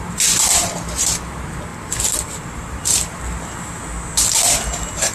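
Metal ladle and strainer spoon scraping and knocking against a steel pot as rice noodles and lettuce are tossed. There are about seven short scrapes at uneven intervals, the loudest just after the start and about four and a half seconds in.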